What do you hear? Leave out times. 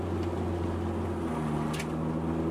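Nissan Skyline's engine, running on newly fitted spark plugs, heard from inside the cabin as the car is driven.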